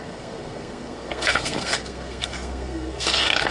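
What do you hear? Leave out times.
Pages of a small paper instruction booklet being turned by hand.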